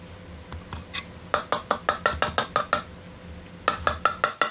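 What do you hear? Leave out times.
Metal pry tool clicking and scraping against the rim and plastic diffuser lens of an LED downlight as the stuck, glued-in lens is worked loose: scattered sharp taps.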